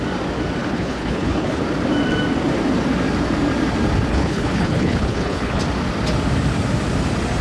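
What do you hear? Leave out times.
Helsinki articulated tram passing close by.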